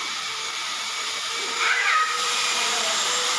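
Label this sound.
electric motor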